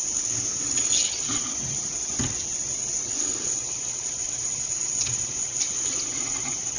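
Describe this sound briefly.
Steady high-pitched hiss, with a few faint taps and knocks from hands working a soldering iron and wires at a transformer's terminals.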